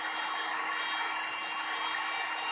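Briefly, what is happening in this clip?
Homemade CNC router's yellow rotary-tool spindle running at a steady high whine while its bit carves into a wooden board. A fainter tone comes and goes several times over the steady noise.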